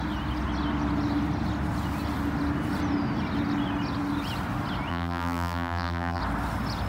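Birds chirping in short calls over a steady low hum that fades in and out, with a soft low rumble underneath.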